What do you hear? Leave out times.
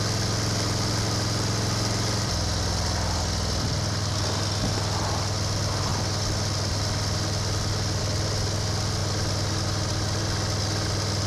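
1930 BSA 770 cc V-twin motorcycle engine running steadily while riding along at road speed.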